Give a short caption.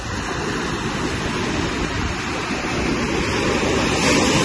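Small waves breaking and washing up a sandy beach, with wind on the microphone.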